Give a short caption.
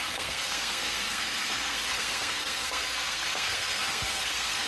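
Blue crab pieces deep-frying in hot oil in a cast-iron pot: a steady, loud sizzle with a few light clicks.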